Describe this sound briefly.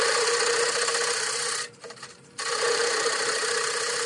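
A turning tool cutting away the tenon on the base of a California pepper wood dish spinning on a lathe, with shavings coming off.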